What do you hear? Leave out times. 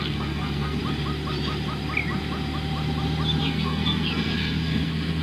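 Outdoor wildlife ambience: birds give scattered short high chirps over a fast, rattling pulsed animal call and a steady low rumble.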